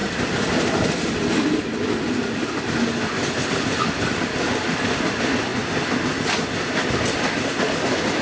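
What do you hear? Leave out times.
Iron-ore train's loaded ore wagons rolling past close by: a steady rumble and clatter of steel wheels on the rails, with clickety-clack from the wheelsets.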